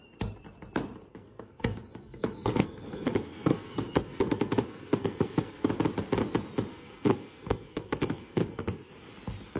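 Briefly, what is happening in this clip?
Fireworks going off in quick succession: a steady run of sharp bangs and cracks.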